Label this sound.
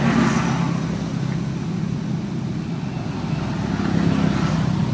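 road traffic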